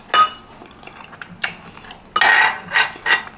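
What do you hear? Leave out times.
Close-up chewing of rotisserie chicken.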